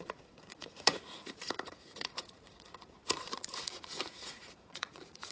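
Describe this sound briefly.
Hands handling the opened plastic housing of a Xiaomi Mijia soap dispenser and tools on a workbench: scattered sharp clicks and knocks with brief stretches of rustling.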